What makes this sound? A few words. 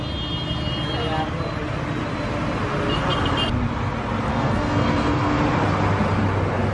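traffic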